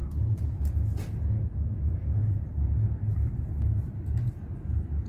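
Person chewing a crisp fried karanji pastry, with a few short crunchy clicks, over a steady uneven low rumble.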